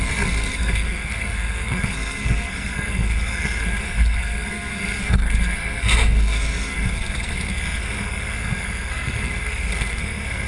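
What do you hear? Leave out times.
Case 580 Super M backhoe's diesel engine running steadily while the backhoe arm works, with a few sharp clunks of the bucket against wood debris.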